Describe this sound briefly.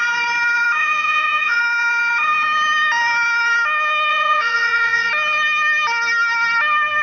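German two-tone emergency-vehicle siren (Martinshorn) alternating steadily between a high and a low note.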